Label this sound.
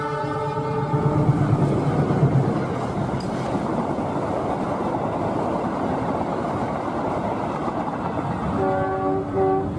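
train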